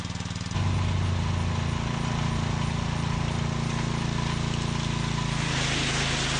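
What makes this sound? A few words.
pressure washer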